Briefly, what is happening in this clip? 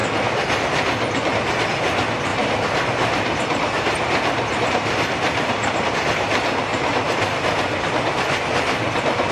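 Freight train of Type "O" covered wagons rolling past, the wheels clattering over the rail joints in a steady clickety-clack.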